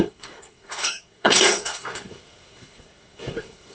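A few short handling knocks and a brief metallic jangle of small tools or hardware being handled. The jangle, the loudest sound here, comes about one and a half seconds in.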